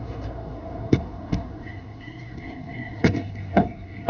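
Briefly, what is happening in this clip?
Chopping: a few scattered sharp knocks.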